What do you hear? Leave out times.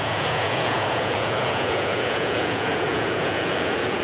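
Turbofan jet engines running steadily. First comes an Embraer 190's CF34 engines on the runway.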